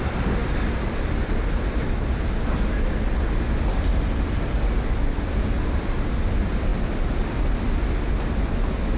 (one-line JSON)
{"title": "臺北市立聯合醫院仁愛院區, Taipei City - By walking to the hospital", "date": "2015-07-24 13:26:00", "description": "By walking to the hospital", "latitude": "25.04", "longitude": "121.55", "altitude": "17", "timezone": "Asia/Taipei"}